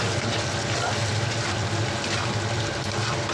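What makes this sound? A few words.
cooking pan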